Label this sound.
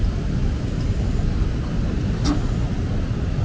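rain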